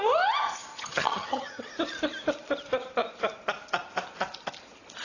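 Puppy eating from a plate, squealing once with a rising pitch, then making short squeaky grunts, about five a second.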